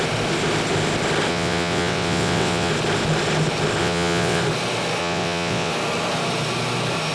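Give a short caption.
Bench drill press running steadily while its Forstner bit bores a hole into a plywood block.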